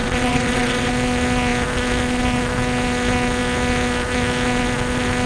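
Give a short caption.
Beaver airplane's propeller engine running steadily, heard from a camera on board: one loud, even drone with many overtones.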